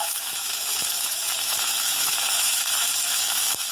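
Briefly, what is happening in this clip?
Shallots, curry leaves and dried red chillies frying in hot oil in a pot: a steady sizzle with scattered pops and crackles.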